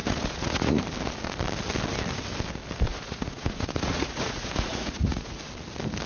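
Chalk on a blackboard, with soft scraping and taps as the board is drawn on, over a steady hiss. One low thump comes a little after five seconds in.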